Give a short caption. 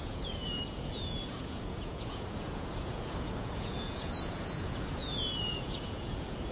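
Nature ambience: crickets chirping in an even, pulsing high trill.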